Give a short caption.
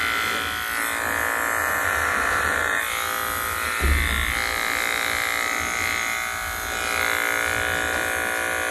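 Cordless electric pet clipper running with a steady hum as it trims a three-week-old poodle puppy's face.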